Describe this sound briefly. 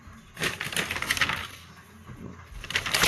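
Crackling, crinkling rustle in three bursts.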